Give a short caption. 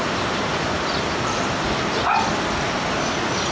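Outdoor village ambience: a steady hiss with a couple of faint clicks early on.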